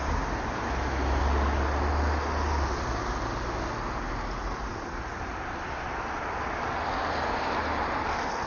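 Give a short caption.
Road traffic on a wet street.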